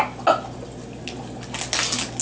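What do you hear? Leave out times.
Hearty laughter.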